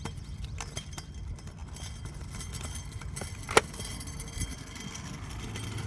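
Small clicks and rattles of protective gear being handled as a helmet chin strap is fastened, with one sharp click about three and a half seconds in. A steady low rumble runs underneath.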